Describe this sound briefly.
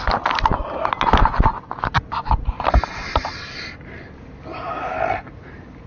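Air-powered grease gun firing in short, sharp bursts as grease is pumped into the tractor's fittings.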